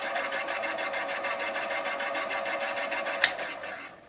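Rollimat pivot polisher running, polishing a clock wheel's pivot with a fast, even mechanical rhythm. Near the end a switch clicks and the machine runs down.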